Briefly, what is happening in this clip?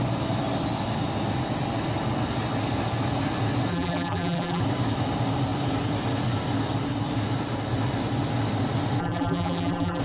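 Steady mechanical drone of a running twin-screw extruder compounding line: a constant low hum under a dense machine and fan noise.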